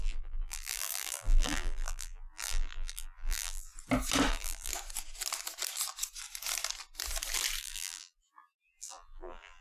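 A trading card pack wrapper crackling and tearing as it is ripped open and crumpled, for about eight seconds. Then a few faint clicks as the cards are handled.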